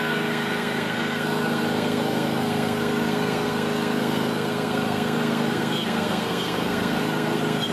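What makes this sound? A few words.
tractor engine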